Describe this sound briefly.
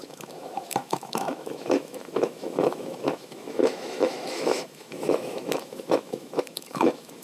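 Close-up crunching and chewing of pieces of edible chalk.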